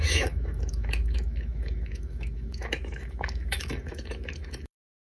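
A person chewing a mouthful of food, with irregular crunchy clicks, cutting off abruptly into silence near the end.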